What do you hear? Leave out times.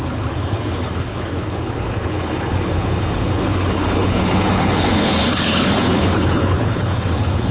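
Dump truck driving past close by.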